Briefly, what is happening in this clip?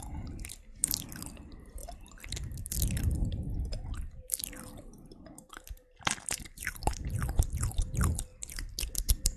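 Close-miked ASMR mouth sounds: rapid wet clicks and smacks of lips and tongue.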